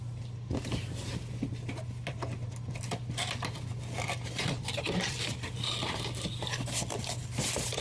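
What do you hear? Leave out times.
Packaging being handled and opened: irregular crinkling, tearing and scraping of plastic wrap and cardboard.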